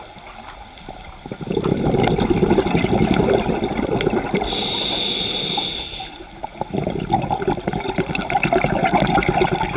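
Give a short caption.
Scuba diver breathing through a regulator, heard underwater: three shorter hisses with a steady whistle on the inhale, between longer bursts of rumbling exhaust bubbles on the exhale.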